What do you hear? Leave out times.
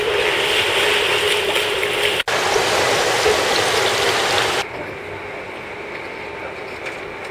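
Steady rushing of water and wind on a cruise ship's open deck at sea, with a faint steady hum.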